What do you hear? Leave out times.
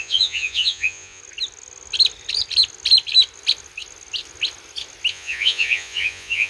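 Outdoor birdsong: many short, quick bird chirps and twitters throughout, over a steady high-pitched insect trill.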